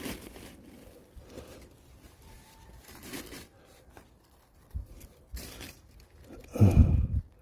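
Hands digging and scraping through loose soil and dry fallen leaves, in scattered rustling, crackling scrapes, with a louder low thump about seven seconds in.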